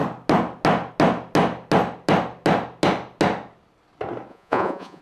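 Claw hammer striking a blunt chisel to chop the rounded end of a routed truss-rod channel square in a wooden guitar neck: a run of about eleven sharp strikes, roughly three a second, then a pause and two more.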